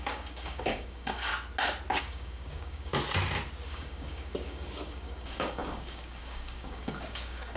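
Wooden spoon knocking and scraping whipped topping out of a plastic tub into a stainless steel mixing bowl: a quick run of light knocks, a louder clatter about three seconds in as the tub is set down on the counter, then softer, sparser knocks of the spoon folding the topping in the bowl.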